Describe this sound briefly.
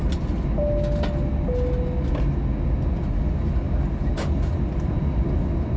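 Steady low rumble of an Airbus A320's cabin with the jet engines and air systems running.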